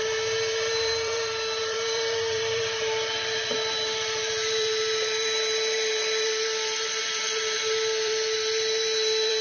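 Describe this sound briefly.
Handheld 12-volt plug-in car vacuum cleaner running with a steady motor whine as its crevice nozzle sucks along a car floor mat.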